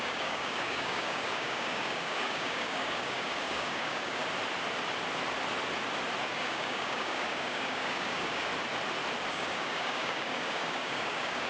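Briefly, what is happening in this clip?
Heavy rain pouring steadily: an even hiss that holds without any let-up.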